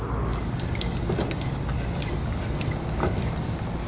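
Tow vehicle's engine running steadily at low speed as the truck backs up to the trailer, a continuous low hum with a couple of faint clicks.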